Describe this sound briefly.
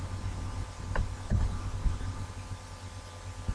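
Steady low hum with about eight scattered soft knocks and thumps.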